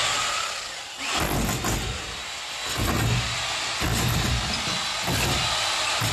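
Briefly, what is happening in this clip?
Corded hammer drill boring into a masonry block wall, running in repeated bursts with short pauses between them.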